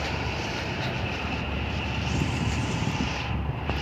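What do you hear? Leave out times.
Diesel-electric locomotives (EMD G22U) running as the train slowly approaches.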